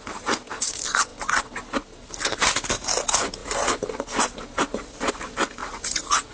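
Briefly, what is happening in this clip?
Close-miked biting and chewing of shaved ice chunks coated in passion fruit pulp: a dense run of sharp, crackling crunches with brief pauses between mouthfuls.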